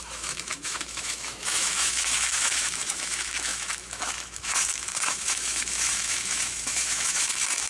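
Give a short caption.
Plastic bubble wrap being handled and pulled open by hand, crinkling and rustling with sharper crackles.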